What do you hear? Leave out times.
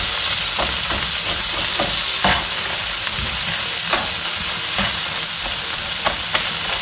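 Onion, green pods and just-added frozen green peas sizzling in oil in a frying pan. A slotted spatula stirs them, scraping and knocking against the pan in clusters of sharp clicks.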